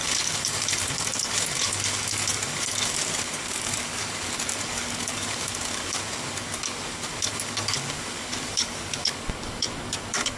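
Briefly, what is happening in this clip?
Battered Korean melon peel frying in shallow oil in a frying pan, sizzling with a dense run of crackles and pops.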